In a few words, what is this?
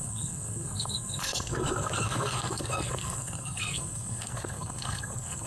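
insects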